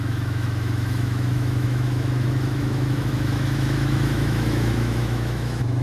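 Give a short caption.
Quad bike (ATV) engine running steadily as it drives through shallow muddy water, with water splashing from the wheels.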